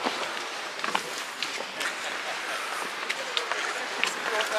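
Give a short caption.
Hikers' footsteps on a rocky, stony trail, with scattered short clicks of feet and trekking poles on rock.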